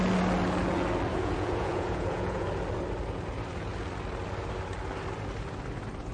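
Helicopter's turbine and rotor running close by. Near the end a loud hissing rush begins: a rocket being fired from the helicopter.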